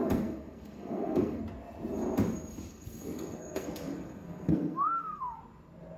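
A cabinet drawer on metal side slides pulled open and pushed shut several times, each slide ending in a click or knock, with the sharpest knock a little under five seconds in. Just after it comes a short whistle-like tone that rises then falls.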